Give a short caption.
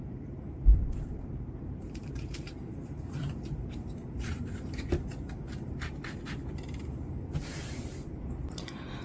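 Scattered light knocks and clicks with a couple of brief rustling scrapes, typical of objects being handled by hand.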